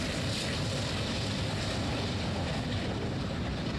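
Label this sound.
freight train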